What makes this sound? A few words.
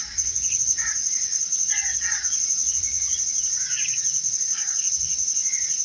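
insects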